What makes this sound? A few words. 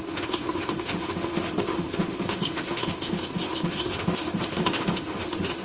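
water tap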